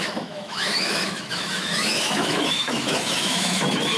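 Radio-controlled monster trucks racing, their electric motors and geared drivetrains whining loudly, rising and falling in pitch as they accelerate and take the jumps.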